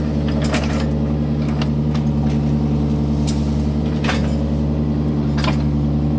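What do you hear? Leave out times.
Yanmar excavator's diesel engine running steadily under work, with repeated sharp clanks and knocks from the bucket and arm as it digs out a muddy ditch.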